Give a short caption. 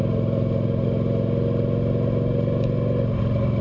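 Cruiser motorcycle engine running under way.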